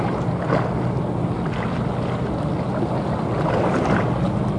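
Steady low drone of ship diesel engines from the cargo ship and the tugboat alongside it, with wind on the microphone and water noise.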